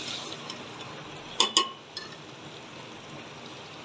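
A steel spoon stirring a thick tinda and chicken curry in an aluminium pot, scraping at first, then one ringing metal clink against the pot about halfway through and a small tap just after.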